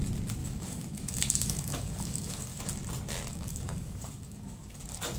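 Plastic courier mailer bag crinkling in short, scattered bursts as it is handled and opened, over a steady low rumble.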